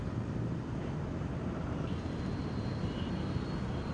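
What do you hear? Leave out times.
Steady road traffic rumble.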